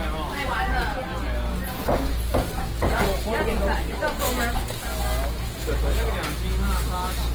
湖口鄉第一公有零售市場, Hsinchu County - Public market
In the Public market, vendors peddling, Binaural recordings, Sony PCM D100+ Soundman OKM II